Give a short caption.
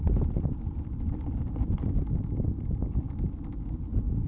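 Wind buffeting the microphone of a camera riding along on a moving bicycle, over the low rumble of the bike rolling on the street. A few short knocks from bumps in the road.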